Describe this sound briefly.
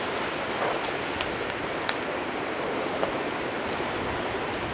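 Storm wind and rain.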